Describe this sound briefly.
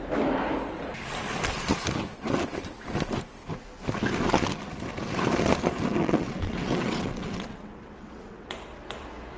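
Caster wheels of a wooden rolling board rumbling and scraping over a bare concrete floor.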